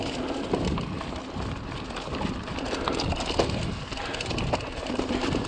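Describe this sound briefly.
Giant Stance 2 mountain bike riding along a dirt trail: steady tyre noise with frequent knocks and rattles over bumps, and rumbling wind on the microphone.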